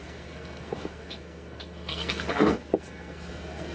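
Off-road 4x4's engine running low and steady while it crawls over rocks, with scattered knocks and crunches from tyres and underbody on the rock. The loudest crunch comes about two and a half seconds in.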